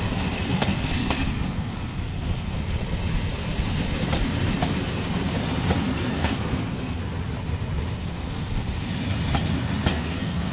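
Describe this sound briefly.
Corail passenger coaches rolling past on the rails: a steady low rumble with irregular wheel clicks over the track.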